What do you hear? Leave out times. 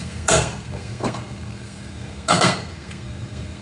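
Wire whisk clicking and scraping against a stainless steel saucepan as flour is whisked into melted butter to make a roux.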